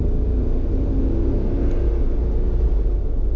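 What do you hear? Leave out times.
Vehicle driving on a winding road, heard from on board: a steady, loud rumble of engine, road and wind noise.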